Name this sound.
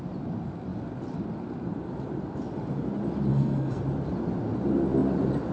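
tram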